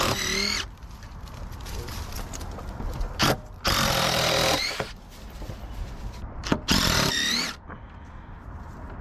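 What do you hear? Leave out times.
Cordless drill/driver backing screws out of wooden boards in repeated short bursts, its motor whine rising in pitch each time the trigger is pulled, with squealing and grinding from the screws in the wood.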